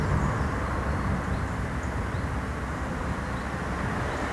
Ponte della Becca (PV), Italy - Under the bridge
The sound of passing cars recorded close to one of the bridge pillars .
Linarolo, Province of Pavia, Italy, 21 October 2012